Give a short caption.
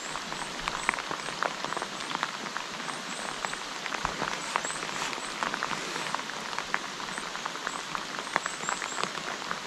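Heavy rain falling on a reservoir's surface: a steady hiss made of countless small drop ticks. Faint high chirps come now and then.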